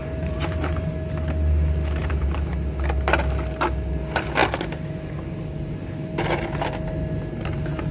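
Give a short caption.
Plastic-and-cardboard Hot Wheels blister packs clicking and rattling irregularly as they are flipped through on metal display hooks. Under them are a low rumble and a faint steady hum.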